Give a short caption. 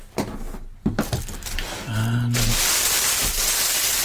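Plastic packaging bags crinkling and rustling as they are handled inside a cardboard box.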